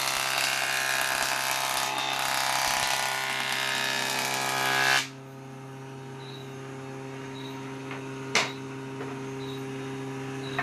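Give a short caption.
Electric jointer-planer running with a steady hum.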